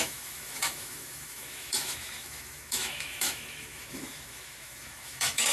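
Vegetables sizzling in a wok while a cooking utensil stirs them, knocking and scraping against the metal pan a few times, loudest in a quick clatter near the end.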